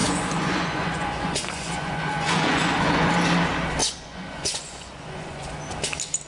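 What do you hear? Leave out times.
Paste filling and sealing machine running: a steady low hum under sharp clacks and knocks from its moving parts at irregular intervals, with a few short rushes of hiss.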